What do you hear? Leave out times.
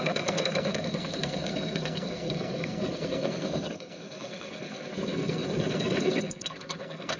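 Myford ML7 lathe running with a twist drill cutting into a block in the four-jaw chuck, a steady machine sound with a fast, even pulsing.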